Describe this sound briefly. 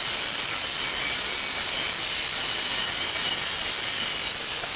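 Angle grinder with its abrasive disc grinding down a weld on a square steel-tube joint: a loud, steady, high-pitched grinding of disc on steel.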